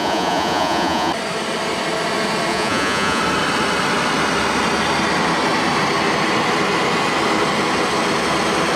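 Glassworking torch flame burning with a steady hiss as a glass rod is melted to form a bead on a mandrel. The sound drops slightly and changes about a second in.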